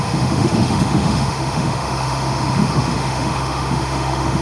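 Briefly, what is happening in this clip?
Diesel engine of a JCB tracked excavator running steadily, with a low hum and a higher whine, swelling louder a few times as the machine swings and digs.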